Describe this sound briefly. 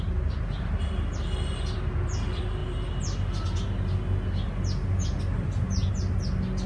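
Birds chirping in many short, high, scattered calls, over a steady low rumble.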